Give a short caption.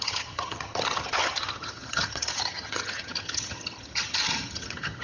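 Small plastic packets crinkling and being torn open, with coloured shavings shaken out of them; the crackly rustling comes in two main spells with quieter handling between.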